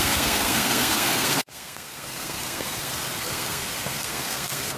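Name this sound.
waterfall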